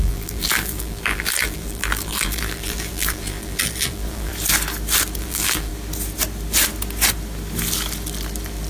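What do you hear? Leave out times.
Sticky slime being squeezed out of plastic tubs and worked by hand in a glass dish: irregular sticky crackles, clicks and tearing sounds as it is pressed and pulled apart, in a couple of denser runs.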